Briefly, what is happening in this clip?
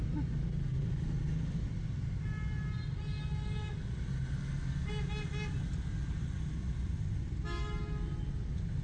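Steady low road and engine rumble inside a car's cabin in heavy city traffic.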